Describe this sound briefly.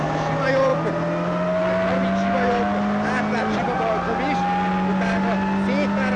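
Ford Focus WRC rally car's turbocharged 2.0-litre four-cylinder engine heard from inside the cabin at racing speed, its revs climbing through each gear and dropping back at every shift, again and again, over steady tyre and road noise.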